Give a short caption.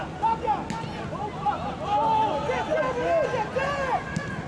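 Footballers and coaches shouting to each other across an open football pitch in short, scattered calls.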